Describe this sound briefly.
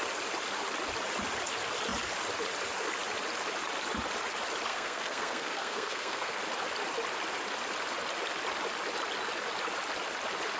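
Morels, chopped onion and asparagus sizzling steadily in hot oil in a metal frying pan.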